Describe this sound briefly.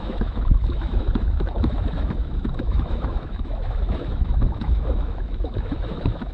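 Water splashing and lapping around an inflatable drop-stitch kayak as it is paddled across a lake, with irregular small splashes and wind rumbling on the microphone.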